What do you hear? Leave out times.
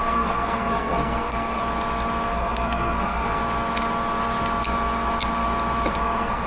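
Pencil scratching lightly on sketchbook paper while shading, under a steady electrical hum and hiss with a constant tone.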